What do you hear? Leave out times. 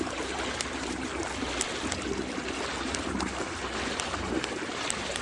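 Kayak under way on calm water: a steady rush of water along the hull and wind on the microphone, with a low hum coming and going.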